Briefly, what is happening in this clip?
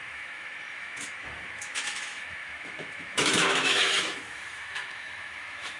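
A hand rubbing and scraping against a washing machine's metal back panel: a few light clicks.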